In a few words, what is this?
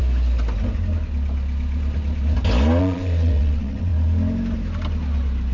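car engine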